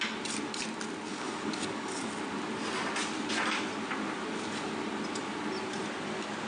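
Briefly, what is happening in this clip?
Steel bars and tools clinking and scraping on a steel workbench while red-hot iron is handled: scattered light clanks.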